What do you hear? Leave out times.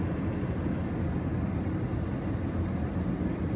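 Airbus A320 cabin noise in flight on approach: the underwing jet engine and the airflow over the fuselage heard from inside at a window seat, a steady low rumble that does not change.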